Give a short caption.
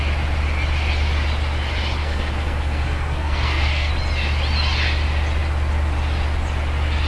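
Outdoor ambience.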